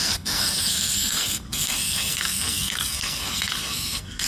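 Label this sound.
spray can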